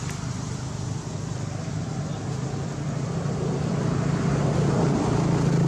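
A motor vehicle's engine running with a steady low hum and road noise, growing louder toward the end.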